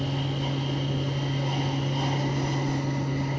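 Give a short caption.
Wood lathe running with a steady motor hum while a small spindle is cut lightly with a carbide pin-turning tool, giving a soft scraping hiss.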